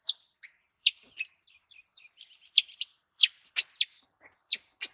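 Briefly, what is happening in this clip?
Small birds chirping.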